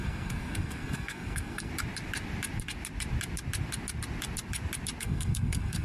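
Seashells clicked together by hand in a fast, steady rhythm, about five or six sharp clicks a second, over a low rumble of wind and surf.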